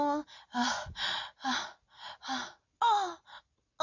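A voice in short, breathy phrases broken by brief pauses, with sighing and gasping between the words.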